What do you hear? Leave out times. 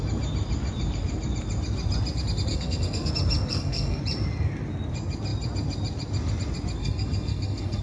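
Birds singing in the trees.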